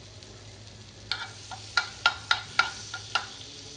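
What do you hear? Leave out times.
Butter sizzling and foaming in a nonstick frying pan.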